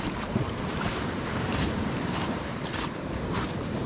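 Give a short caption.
Small lake waves breaking and washing up the shore in repeated surges, with wind buffeting the microphone.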